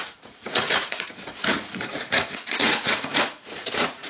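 Cardboard shipping box being torn open by hand: a run of short, irregular rips, scrapes and crackles as the cardboard flaps are pulled apart.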